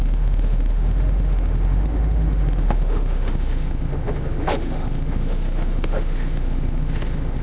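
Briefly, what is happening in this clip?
A rally car's engine idling steadily, heard from inside the cabin.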